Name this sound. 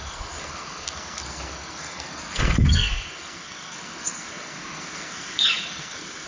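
songbird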